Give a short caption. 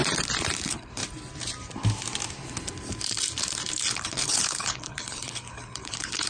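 Foil wrappers of Panini Prizm basketball card packs crinkling and tearing as the packs are ripped open and the cards handled, in irregular bursts with a couple of short quiet gaps.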